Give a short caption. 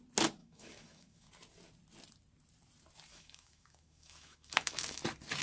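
Fluffy slime studded with foam beads being stretched, squeezed and kneaded by hand: irregular sticky pops and tearing crackles as it pulls apart.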